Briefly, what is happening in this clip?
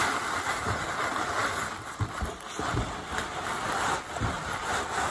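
Tissue paper and brown paper wrapping rustling and crinkling as they are pulled out of a shipping package by hand, with a few soft low bumps of handling.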